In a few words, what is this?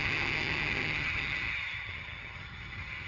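wind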